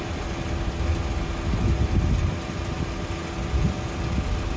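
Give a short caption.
Wind buffeting the microphone in irregular low gusts, over a steady mechanical hum from the passing lake freighter's machinery.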